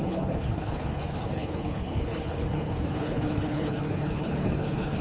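Steady low rumbling drone with a few faint held tones.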